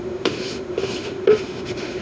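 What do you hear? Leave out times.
A utensil clinking and scraping against a plastic bowl as seasoned corn on the cob and sausage pieces are scooped out onto aluminium foil: many short, irregular knocks and clicks over a steady low hum.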